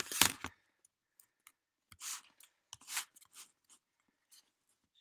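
Knocks and clatter of a laptop being handled and set in place by the person filming, then a few faint clicks and two short scuffing rustles.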